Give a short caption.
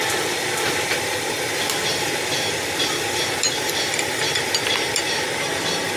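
Stir-fried food being scraped out of a non-stick pot onto a porcelain plate: a few sharp clinks of the utensil against the pot and plate.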